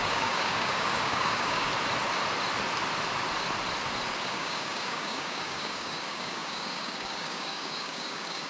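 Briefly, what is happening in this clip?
Steady rain falling onto a swimming pool's water and the paving around it, a continuous even hiss. A high, fast-pulsing insect chirp runs under it.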